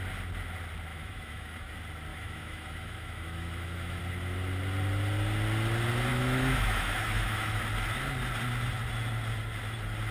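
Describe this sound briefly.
BMW K1300S inline-four engine pulling hard on a winding road, its pitch rising again and again as it accelerates, broken by several gear changes.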